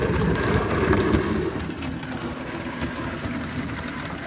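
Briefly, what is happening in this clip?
00 gauge model train running on its track, a continuous mechanical running noise of motor and wheels.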